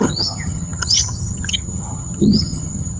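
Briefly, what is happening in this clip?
Outdoor bird chirps repeating throughout over a steady high insect whine.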